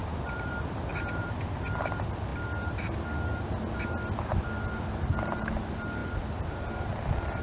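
A vehicle's reversing alarm beeping steadily, about one and a half evenly spaced beeps a second at one pitch, over a low rumble.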